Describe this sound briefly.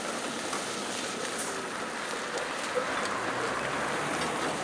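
A Toronto CLRV streetcar running along its track and passing close, over a steady wet hiss.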